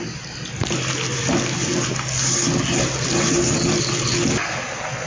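A hand mixing a thick cornflour batter in a steel bowl, with wet squishing sounds and a sharp tap against the bowl about a second in.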